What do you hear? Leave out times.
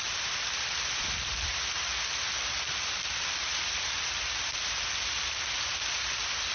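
Steady rain falling, an even hiss with a few sharp ticks of drops.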